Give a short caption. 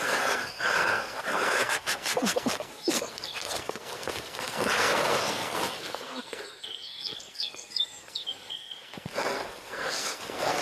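A man's heavy breathing and the rustle of clothing and brush.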